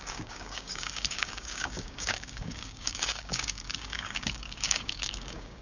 Sound effects > Objects / House appliances
Keys Shuffling / Jingling
Keys being shuffled and jingled around. Probably about 8-9 different attachments on the keyrings including house keys, USBs, Decoration, Vehicle Key-fob, Tesco Clubcard.
jingling, shuffling